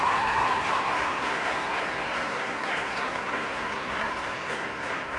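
Audience applauding, fading off towards the end.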